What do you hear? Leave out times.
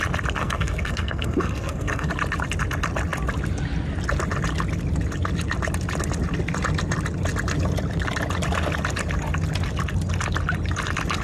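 Mute swans dabbling at the water surface with their bills while feeding, a rapid pattering splash of water that comes in bouts.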